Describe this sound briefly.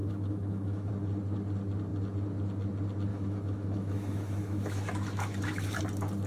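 Electric potter's wheel running with a steady hum, while wet clay and slip swish under the potter's hands as a pot is thrown on it.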